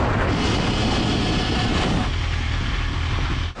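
Yamaha Fazer 800 motorcycle ridden at speed: steady wind rush buffeting the onboard camera's microphone, with a deep rumble of engine and road noise underneath. The higher part of the rush eases about two seconds in, and it cuts off just before the end.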